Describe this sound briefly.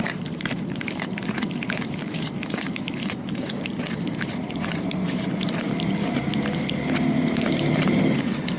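A dog chewing and biting on a piece of raw pork skin, with many wet, sharp clicks of teeth through the flesh.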